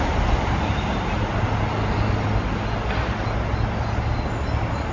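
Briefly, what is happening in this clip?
Diesel multiple unit train moving away down the line, its engine and running gear a steady low drone that slowly fades as it recedes. Birds chirp faintly over it.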